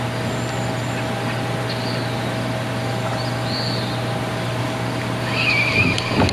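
A steady low hum under open-air background noise, with a few faint, short, high bird calls scattered through it.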